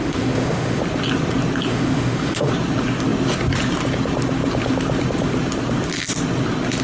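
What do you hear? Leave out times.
Crab-leg shells being snapped and peeled apart by hand, with small wet mouth sounds of chewing the crab meat.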